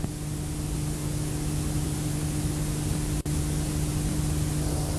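Steady tape hiss with a low steady hum from an old VHS recording, dropping out for an instant twice: just after the start and about three and a half seconds in.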